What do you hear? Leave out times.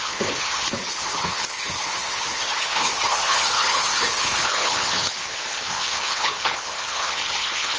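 Chicken pieces frying in an aluminium pot, a steady sizzle, with a metal spoon scraping and clicking against the pot now and then as they are stirred.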